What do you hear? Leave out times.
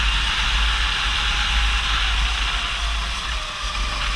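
Rental go-kart's engine running on a lap, its pitch dipping and rising with the throttle through the corners, under heavy wind rumble on the onboard camera's microphone.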